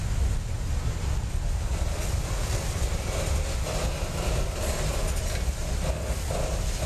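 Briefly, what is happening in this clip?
Freight train cars, covered hoppers and boxcars, rolling past close by: a steady, continuous rumble of steel wheels on the rails.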